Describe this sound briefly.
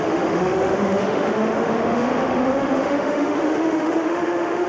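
Electric suburban train running, its motor tone slowly rising in pitch as it gathers speed over a steady rail rumble.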